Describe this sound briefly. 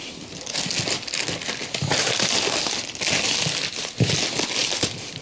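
Plastic wrapping being cut and torn off a cardboard box, crinkling and rustling in irregular bursts with small clicks and knocks of the box being handled.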